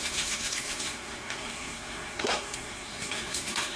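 Coarse crushed salt sprinkled from a shaker onto raw bone-in beef short ribs: a faint patter of many tiny grain ticks, with two louder ticks about two and a half seconds in and near the end.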